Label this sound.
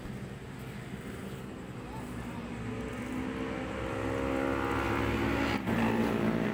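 road traffic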